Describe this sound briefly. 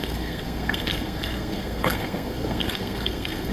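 Plastic spoon stirring buttered elbow macaroni in a disposable aluminium foil pan: scattered sharp knocks and scrapes of the spoon against the foil among the wet pasta.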